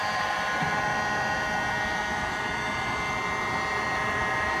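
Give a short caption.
Handheld electric heat gun running steadily, its fan blowing with a steady whine, held on one spot of a plexiglass sheet to soften it for bending.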